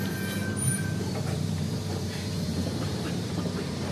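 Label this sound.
workshop machinery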